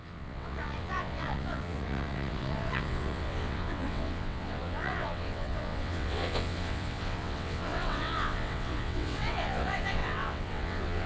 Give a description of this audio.
Walking in the traditional market, lunar New Year, traffic sound, vendors peddling, Binaural recordings, Sony PCM D100+ Soundman OKM II